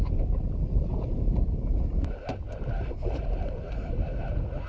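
Wind buffeting a hat-mounted camera microphone on a boat at sea, a steady heavy rumble. In the second half come a few sharp clicks and the faint whirr of a spinning reel being cranked.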